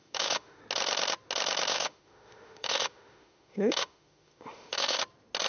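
Canon DSLR shutter firing in high-speed continuous bursts: six short runs of rapid clicks with brief gaps between them.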